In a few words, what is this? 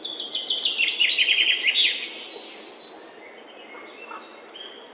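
bird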